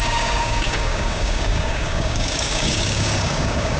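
Steady low rumble of a running vehicle or traffic, with a single short click about a second in.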